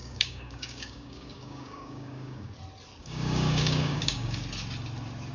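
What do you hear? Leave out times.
Thin galvanised light-steel strips being bent and trimmed by hand against a steel angle and wooden block: scattered small metallic clicks.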